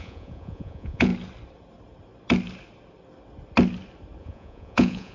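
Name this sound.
wood chopping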